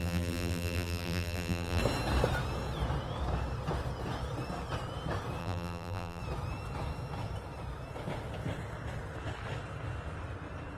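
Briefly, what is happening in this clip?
Grade-crossing warning bell ringing in a steady repeating pattern as a train's last cars rumble past.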